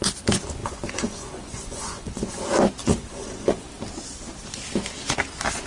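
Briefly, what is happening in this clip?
A sheet of origami paper being folded and creased by hand: faint rustling broken by scattered sharp paper crackles.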